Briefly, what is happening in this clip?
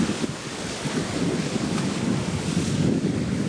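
Ocean surf breaking and foamy water washing through the shallows, swelling and easing with each wave, with wind on the microphone.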